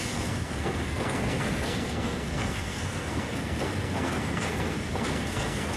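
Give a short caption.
Freight train of tank wagons rolling past, a steady rumble with wheels clicking over rail joints.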